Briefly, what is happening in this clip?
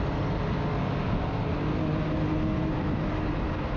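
Can-Am Maverick X3 side-by-side driven hard off-road, its engine note rising and falling over and over with the throttle, over a constant loud rush of noise.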